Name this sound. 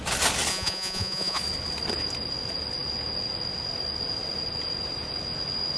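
gunshot, cicada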